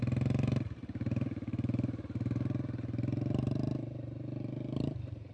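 Small single-cylinder engine of an old stripped-down step-through motorbike running, rising and falling in revs. The sound breaks off briefly about half a second in. There is a sharp knock near the end, after which the engine is quieter.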